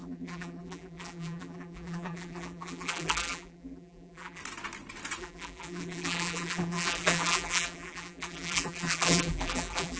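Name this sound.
animal claws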